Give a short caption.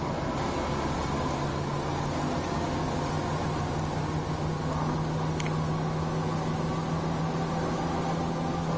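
Mercedes-Benz O405 city bus's straight-six diesel engine running steadily under way, heard from inside the passenger cabin.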